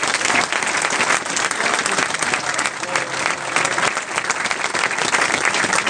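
Large crowd applauding, a dense, steady mass of clapping.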